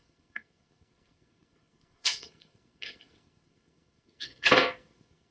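Handling noise from the plastic Ratchet-String winder and its bit: a few separate sharp clicks and knocks as the parts are moved and set down, with a louder, longer one near the end.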